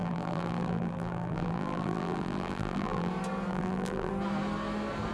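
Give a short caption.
Rally car engines heard from inside the cabin, pulling hard away from the stage start and up through the gears, the revs climbing and dropping back again and again.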